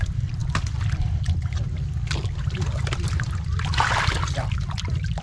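Muddy water sloshing and splashing as hands and metal bowls scoop through a shallow, half-drained pond bed, with a louder splash about four seconds in. A steady low rumble runs underneath.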